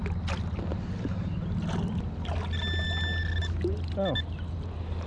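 Minelab Equinox 800 metal detector sounding a steady high beep about two and a half seconds in, lasting about a second, with a short repeat a moment later: a signal on a metal target. Under it runs the steady low rush of flowing river water with scattered small splashes.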